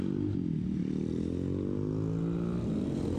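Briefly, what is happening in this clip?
Motorcycle engine running steadily while riding in traffic.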